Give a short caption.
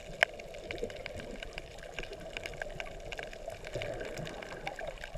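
Underwater ambience picked up by a camera submerged over a shallow reef.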